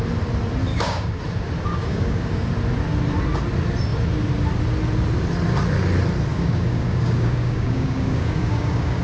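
Steady road traffic rumble, engines running and shifting in pitch, with a sharp knock about half a second in.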